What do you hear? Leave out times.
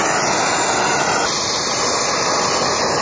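Oxy-acetylene brazing torch flame hissing steadily while brazing copper refrigerant line joints.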